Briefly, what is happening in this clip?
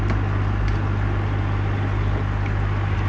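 Aquarium pump and filter equipment running steadily: a low, even electrical hum with water trickling, and a few faint ticks.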